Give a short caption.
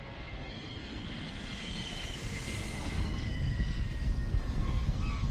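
Airplane flyby: a rumble that grows steadily louder under a whine of several tones that slowly fall in pitch.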